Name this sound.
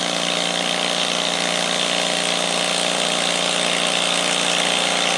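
garden tractor engine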